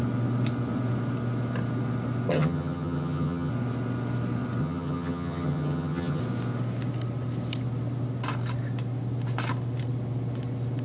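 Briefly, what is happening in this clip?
Steady low electrical hum from a running motor or appliance.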